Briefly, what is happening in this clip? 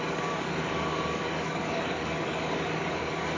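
Kubota DC-108X combine harvester's diesel engine and machinery running steadily, heard from the operator's position: a constant drone with steady whining tones over it.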